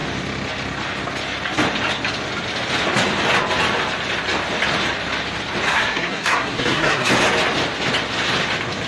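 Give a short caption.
Tub-type tree root shredder running under load.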